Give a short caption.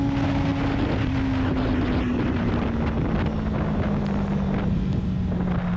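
A motorcycle engine running under way, with wind rushing past.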